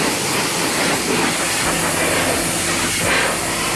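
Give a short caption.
Pressure washer jet spraying water onto a car wheel and tyre at close range.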